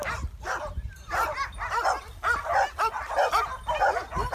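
Guard dogs barking in quick, overlapping barks, over a low rumble of wind on the microphone.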